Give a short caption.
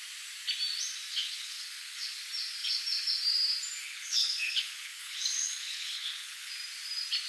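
Several songbirds chirping and trilling, with quick repeated notes throughout, over a steady soft hiss of light spring rain falling on a pond.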